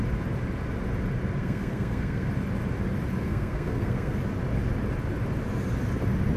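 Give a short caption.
Steady road and engine noise of a car cruising at highway speed, heard inside the cabin.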